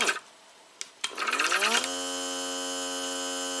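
Small electric air pump of an Autoline Pro Ventus portable smoke machine humming, then cutting off. About a second later there are two quick button clicks, and the pump starts again, its whine rising in pitch for under a second before settling into a steady hum.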